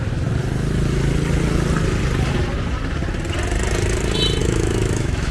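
Busy street ambience: vehicle engines running in passing traffic, with voices in the background and a brief high-pitched sound about four seconds in.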